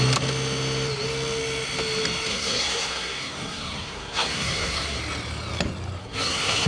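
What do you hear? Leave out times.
Battery-powered hydraulic rescue spreader forcing open a car door.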